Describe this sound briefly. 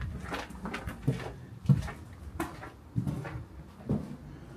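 Footsteps at a walking pace.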